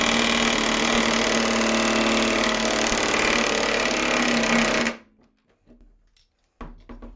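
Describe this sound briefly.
Ingco 20V cordless impact wrench hammering steadily on an M20 nut at one constant pitch.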